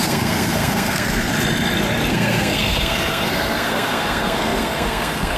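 Steady outdoor street noise: an even hiss of background sound with no distinct events, of the kind distant traffic makes.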